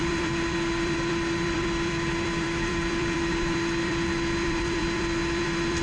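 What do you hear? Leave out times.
Forge air blower running steadily with a constant electric hum.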